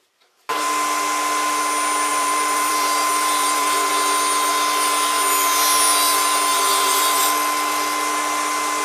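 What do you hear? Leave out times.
Plywood jig pieces being handled, slid and set down.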